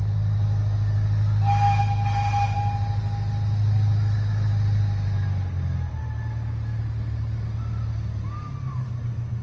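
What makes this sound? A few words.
train horn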